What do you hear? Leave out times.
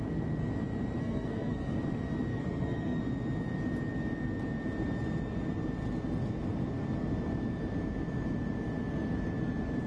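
Airbus A321 cabin noise on descent, heard from a seat over the wing: a loud, steady rush of airflow and engine noise.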